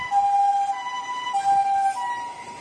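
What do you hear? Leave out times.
Japanese ambulance two-tone siren, the "pee-poh" hi-lo, alternating evenly between two steady pitches with road traffic rumbling underneath.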